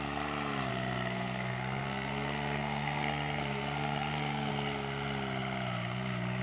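New Holland 3630 tractor's three-cylinder diesel engine running steadily while the tractor is driven wheeling on its rear wheels. Its pitch dips a little now and then and rises near the end.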